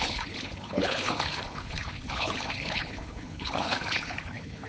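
Shallow paddy water splashing and dripping as a monofilament current net is hauled through it by hand.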